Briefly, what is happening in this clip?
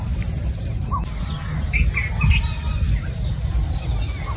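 Scattered short bird chirps and calls over a steady low rumble.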